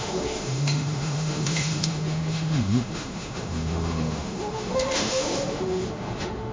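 Metal teppanyaki spatulas scraping and tapping on a ceramic plate as seared lobster is slid off them, with a few short strokes about two seconds in and again about five seconds in. Behind them is a faint griddle sizzle that dies away near the end.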